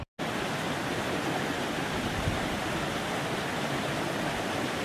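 Steady, even rushing noise with no distinct events, broken by a very brief gap of silence just after the start.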